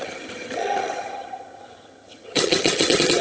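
Paintball marker firing a rapid burst of about eight sharp shots in under a second, near the end.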